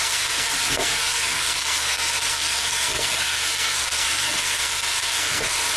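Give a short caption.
Knife cutting through an onion onto a plastic cutting board.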